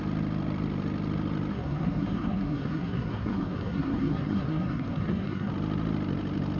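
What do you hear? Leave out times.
Boat motor running steadily with a low, even drone.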